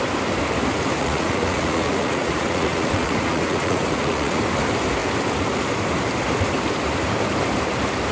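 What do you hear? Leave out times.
Fast, shallow mountain stream rushing and splashing over rocks, a steady continuous rush of water.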